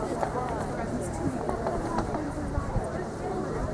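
Spectators chatting, many voices overlapping at once, with a few short knocks.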